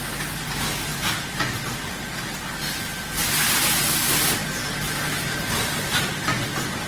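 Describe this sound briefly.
PET bottle stretch blow molding machine running.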